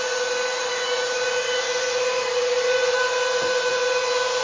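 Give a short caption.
A few sharp clicks and knocks of handling the router and jig.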